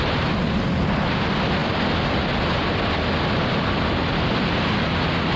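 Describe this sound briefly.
Onboard go-kart sound: the kart's engine running on track, largely buried under wind rushing over the camera's microphone.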